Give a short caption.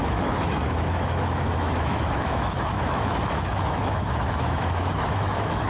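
Steady street traffic noise: cars driving along a snowy city road.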